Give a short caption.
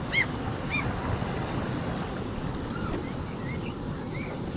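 A steady wash of ocean surf with birds calling over it.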